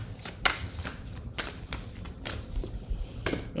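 A deck of oracle cards (The Prophet oracle deck) being shuffled by hand: a string of short, irregular card slaps and flicks.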